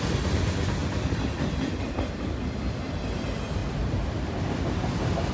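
Freight train cars, mostly autoracks, rolling past on the near track: a steady rumble of steel wheels running on the rails.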